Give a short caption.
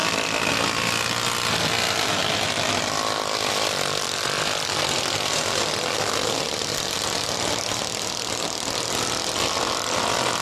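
Several modified mini dwarf race cars running laps on a small dirt oval. Their engines run loud and without a break, the pitch rising and falling again and again as the cars rev through the turns.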